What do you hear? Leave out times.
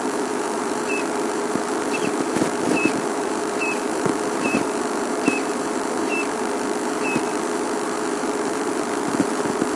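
A steady low mechanical hum.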